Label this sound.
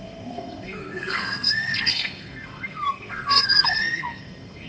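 oriole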